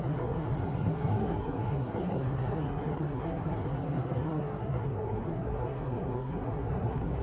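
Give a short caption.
Steady cabin noise inside a 2021 Ford Bronco two-door hard top cruising at about 45–50 mph: a constant road and drivetrain hum that measures about 63–64 dB(A) in the cabin.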